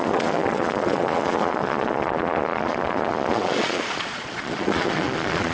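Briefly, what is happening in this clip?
Skis hissing and scraping over packed, groomed snow on a downhill run, mixed with wind on the microphone.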